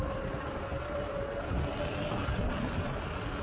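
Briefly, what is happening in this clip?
Motorized bike ridden at speed on a paved road: steady wind rush and tyre noise with a faint whine. A few low thumps of wind buffeting come through.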